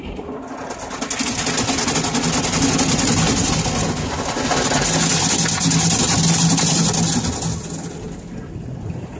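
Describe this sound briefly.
Automatic car wash heard from inside the car.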